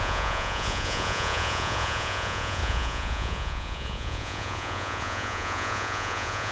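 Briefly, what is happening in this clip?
Road vehicle sound: engines running with a steady rushing road noise over a deep hum.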